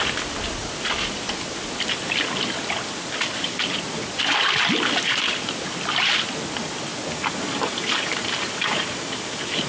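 Brown bear's paws in wet mud and shallow water at a pond's edge: scattered soft squelches, small splashes and twig snaps. The loudest cluster comes about four and a half seconds in.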